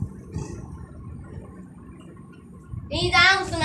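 Low room noise for about three seconds, then a high-pitched voice speaking loudly near the end.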